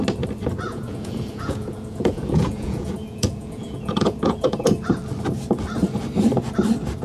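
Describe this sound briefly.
Hand screwdriver driving the mounting screws of a plastic LP gas/CO detector into a wooden cabinet panel: irregular clicks, knocks and scrapes from the screws, the tool and the detector's housing.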